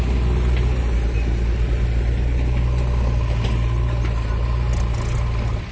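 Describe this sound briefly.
Diesel engines of a JCB 3DX backhoe loader and farm tractors running, rising to higher revs for two long stretches as the loader lifts and dumps soil into a tractor trolley.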